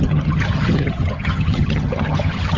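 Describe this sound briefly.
Wind buffeting the microphone over splashing and dripping water from paddle strokes on a kayak.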